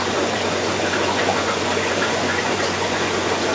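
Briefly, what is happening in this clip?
Aquarium water circulating: a steady watery wash with scattered small drips and ticks, over a constant low hum.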